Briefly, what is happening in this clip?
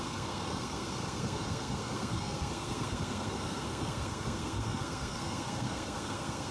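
Steady outdoor rushing noise spread evenly from low to high pitch, with no distinct events.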